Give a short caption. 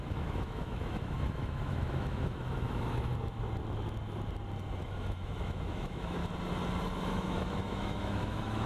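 Motorcycle engine running at riding speed, its pitch rising and falling as the throttle changes through the bends, under a steady rush of wind and road noise on a helmet-mounted microphone.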